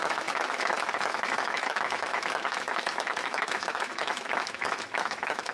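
Crowd applauding, many hands clapping at once, the applause gradually dying down.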